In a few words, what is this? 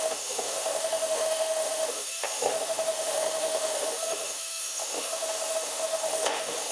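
drill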